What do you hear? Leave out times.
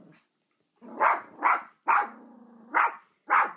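Six-month-old Yorkshire terrier puppy barking repeatedly, about ten short barks in runs of two or three.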